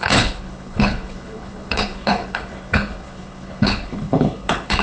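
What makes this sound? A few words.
rolling pin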